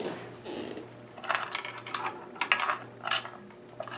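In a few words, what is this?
clinking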